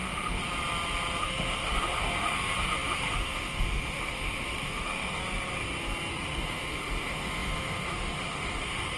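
Hexacopter's brushless motors and propellers whirring faintly and steadily in flight, their pitch wavering slightly, then cutting off suddenly near the end.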